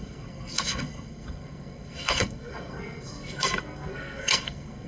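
Ceramic kitchen knife chopping through small cucumbers, the blade knocking sharply on the cutting surface: about five crisp chops, irregularly spaced, two of them close together near the middle.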